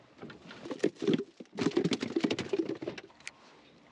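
A speckled trout flopping and thrashing: a quick, irregular patter of slaps that starts about a second in and stops after about two seconds.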